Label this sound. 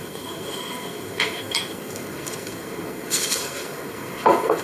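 seeds pouring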